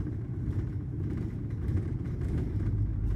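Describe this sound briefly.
Cabin noise of a double-decker bus on the move, heard from the upper deck.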